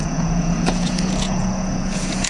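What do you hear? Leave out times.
Baitcasting reel being handled between casts.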